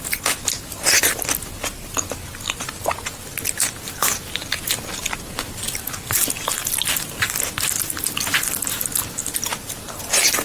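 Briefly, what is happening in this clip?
Close-miked eating: chewing rice mixed with mashed bharta, with wet mouth clicks and fingers mixing the rice on a banana leaf. The clicks come all through.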